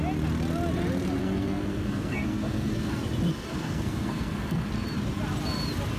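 Roadside street ambience: a steady rumble of motorbike and road traffic, with people talking in the background.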